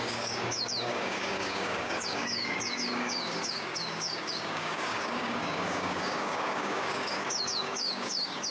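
Caged Hume's white-eye (pleci auriventer) singing runs of quick, high, downward-sliding notes, several a second, with a pause of about three seconds between two runs.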